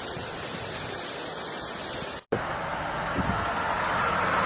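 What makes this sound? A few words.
truck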